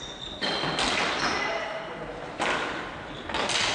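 Indoor hockey play in a sports hall: a series of sharp knocks of sticks striking the ball, about four, each echoing in the hall.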